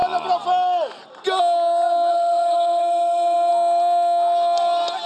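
A football commentator's drawn-out celebratory call: the voice slides down in pitch, breaks off about a second in, then holds one long, steady note for about three and a half seconds.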